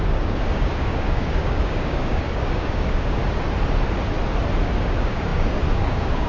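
Steady rushing noise of a large waterfall and the fast river below it.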